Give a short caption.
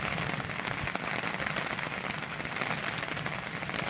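Heavy rain falling steadily on brush and a muddy dirt path.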